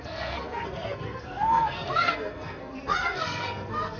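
Indistinct chatter of a crowd of children and adults, with children's high voices calling out over it.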